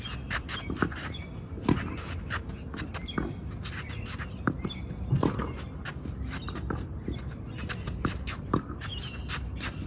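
Tennis ball hit back and forth in a rally: sharp racket strikes every three to four seconds, the loudest a forehand about five seconds in, with lighter knocks between. Birds chirp throughout.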